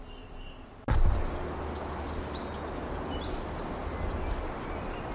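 Outdoor ambience: scattered short bird chirps over a steady low background rumble, which starts abruptly with a sharp click about half a second in.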